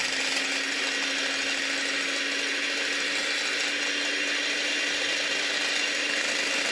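Electric hand mixer starting up and running at a steady speed, its twin beaters whipping cream in a glass bowl: a constant motor hum with a whirring, churning noise.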